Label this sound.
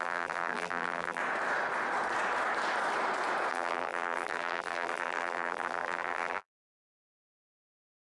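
applause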